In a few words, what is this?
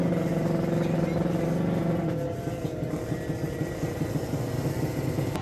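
motorcycle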